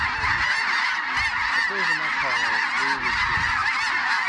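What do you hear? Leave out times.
A huge flock of snow geese calling all at once as they circle and land: a dense, unbroken din of high honking and yelping, with no let-up.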